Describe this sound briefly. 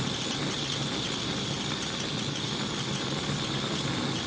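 Gas burner flame burning steadily, a continuous rushing noise with a faint high whistle and a few brief surges, as it fires a platinum overglaze onto a ceramic bowl.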